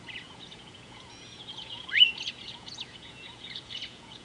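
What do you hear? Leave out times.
Birds calling around a watering hole.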